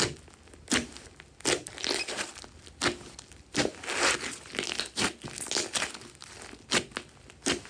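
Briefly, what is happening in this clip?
Thick slime mixed with small foam beads being stretched, pulled apart and squeezed by hand, giving irregular sticky crackles and sharp pops, with a couple of quieter pauses.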